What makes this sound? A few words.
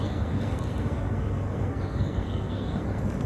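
bird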